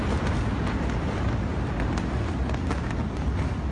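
Sustained low rumble of a massive chemical warehouse explosion dying away, with many sharp cracks and pops of smaller secondary blasts scattered through it.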